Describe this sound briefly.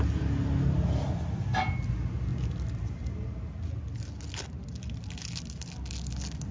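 Steady low rumble of traffic, with a Zippo lighter handled over it.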